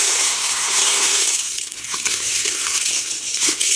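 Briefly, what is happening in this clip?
Dry split yellow moong dal being poured into an aluminium pressure cooker onto uncooked rice.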